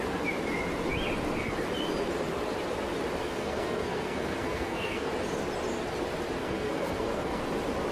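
A steady, even rushing noise, with a few faint high chirps about half a second in and again around four and a half to five and a half seconds in.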